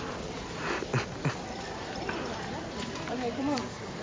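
Low store background: faint, indistinct voices of people in the aisles, with two or three brief, sharp knocks a little over a second in.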